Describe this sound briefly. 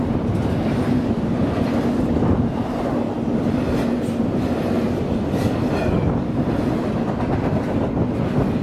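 Freight train cars rolling past, their steel wheels clicking over rail joints on top of a steady rumble.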